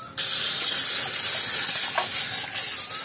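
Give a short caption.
Hot leaf-spring steel cleaver blade quenched in a bowl of water, hissing and sizzling as it hardens, with splashing as it is moved about.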